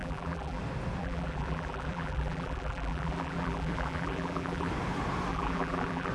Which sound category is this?
Soundscapes > Urban